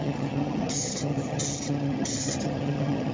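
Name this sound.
paint sprayer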